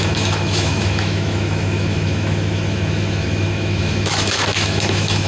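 Soft rustling of grated cheese being picked up and sprinkled by hand onto muffins in a muffin tray, once at the start and again about four seconds in, over a steady low hum.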